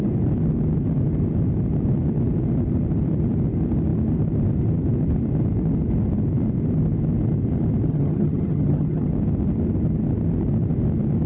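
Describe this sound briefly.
Boeing 737-800's CFM56-7B engines at takeoff thrust, heard inside the cabin over the wing during the takeoff roll.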